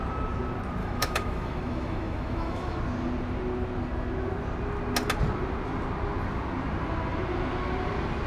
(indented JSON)
{
  "title": "Osaka northern downtown, Umeda district, in front of Hanshin deparment store - jammed bike rental machine",
  "date": "2013-03-31 18:20:00",
  "description": "jammed bike rental machine clicking as it's trying to release the bike",
  "latitude": "34.70",
  "longitude": "135.50",
  "altitude": "19",
  "timezone": "Asia/Tokyo"
}